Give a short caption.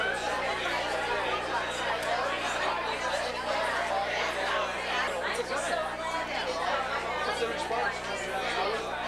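Overlapping chatter of many party guests talking at once, with no single voice standing out, over a steady low hum.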